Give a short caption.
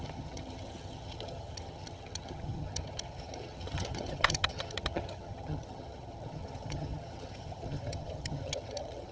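A mountain bike ridden over a dirt trail covered in dry leaves and roots: tyres rolling through the leaves, the bike rattling with many sharp clicks and knocks, and wind rumbling on the camera microphone.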